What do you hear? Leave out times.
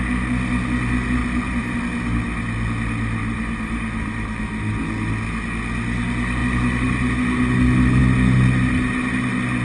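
Paramotor engine and propeller running close to the microphone.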